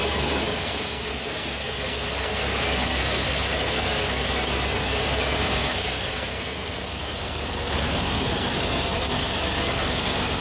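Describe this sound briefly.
Tractor-driven threshing machine running at speed while soybean plants are fed in: its spinning drum gives a dense rushing whir over a low engine hum.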